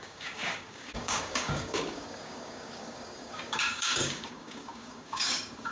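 Metal cookware clinking and knocking against a stainless steel soup pot in a few separate strikes, the loudest about three and a half seconds in and another near the end.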